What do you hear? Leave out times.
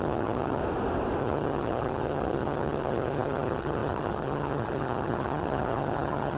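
Steady rush of fast-flowing river water from the Bow River's rapids above Bow Falls, a dense, even roar that does not let up.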